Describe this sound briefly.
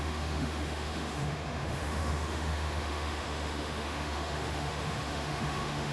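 Cologne line 16 light-rail (Stadtbahn) car running, heard from inside the passenger compartment: a steady low rumble from the running gear, with faint whining tones above it.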